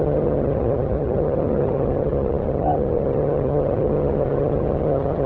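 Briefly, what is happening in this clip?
Steady rushing of a shallow, fast-flowing rocky river.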